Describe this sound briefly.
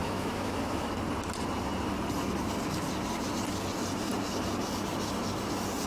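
A whiteboard eraser rubbing across a whiteboard.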